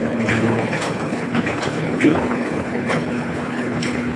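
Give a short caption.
JCB 3DX backhoe loader's diesel engine running steadily while it works its digging arm, with a constant hum and a steady whine. Sharp knocks and scrapes of crowbars striking the soil come at irregular intervals throughout.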